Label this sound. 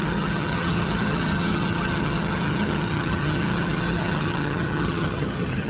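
mud motor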